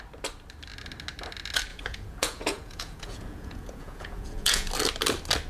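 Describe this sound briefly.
Trading cards and a card-pack wrapper being handled: scattered crinkles and clicks.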